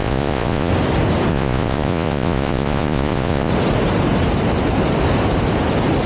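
Steady rushing of a waterfall and river at the bottom of a gorge: a dense, even wash of water noise that does not let up.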